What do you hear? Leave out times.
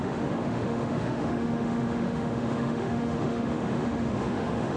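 JR Central N700A Series Shinkansen pulling slowly into a station platform: a steady rumble of wheels and running gear with a steady low hum.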